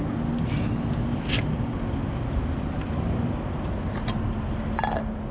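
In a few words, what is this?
metal tool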